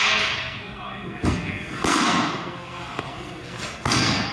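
Baseballs smacking into leather gloves: several sharp pops, each echoing off a large indoor hall, the loudest about two seconds in and another near the end.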